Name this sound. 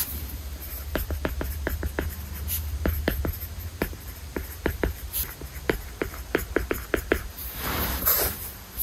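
handling noise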